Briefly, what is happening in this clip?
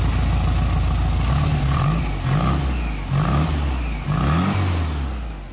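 1970 VW Beetle's air-cooled flat-four engine running steadily with its carburetor freshly adjusted.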